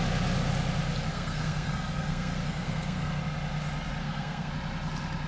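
Compact tractor engine running steadily under load as it drags a cut tree across the grass on a tow strap, growing slowly fainter as it pulls away.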